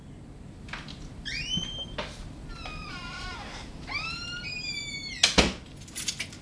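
A front door being unlocked and opened, with high squeaky creaks, then shut with a loud knock about five and a half seconds in, followed by a few sharp clicks.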